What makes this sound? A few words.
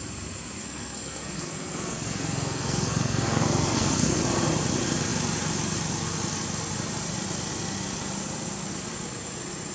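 background rumble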